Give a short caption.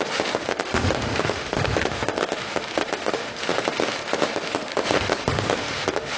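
Fireworks display.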